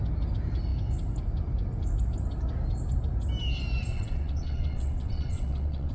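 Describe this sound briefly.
Birds calling.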